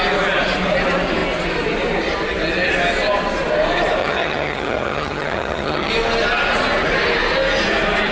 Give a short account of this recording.
sounds of a party crowd celebrating a birthday, heard on the backyard balcony. Interesting reflections and echos from voices and other sounds. (Sony PCM D50, OKM2)